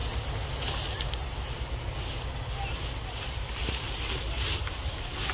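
Gathered rice stalks rustling as they are tipped from a plastic bucket and pressed down into a woven sack, over a steady low rumble. A bird gives three quick rising chirps about four and a half seconds in.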